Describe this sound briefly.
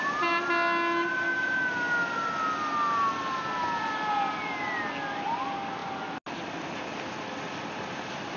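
Emergency-vehicle sirens, the arriving ambulance's among them.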